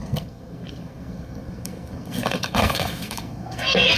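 A few clicks and knocks of a plastic Feline Greenies treat tub being handled, then a cat meows once, about three and a half seconds in, the call falling in pitch.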